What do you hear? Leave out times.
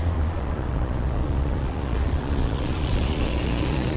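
Steady low engine rumble of road vehicles.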